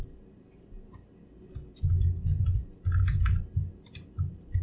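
Computer keyboard typing: keys clicking in short quick runs, with dull low thuds from the keystrokes beneath them.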